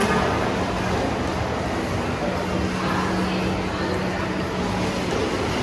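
Steady shopping-mall interior ambience: an even rushing noise with a low steady hum underneath and faint voices mixed in.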